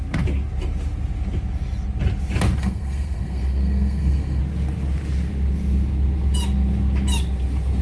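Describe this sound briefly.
School bus engine idling, heard from inside the bus as a steady low hum, with scattered clicks and rattles.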